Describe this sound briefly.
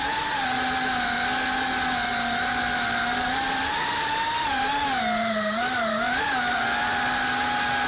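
FPV racing quadcopter's motors and propellers whining loudly, the pitch wavering and swooping up and down with the throttle.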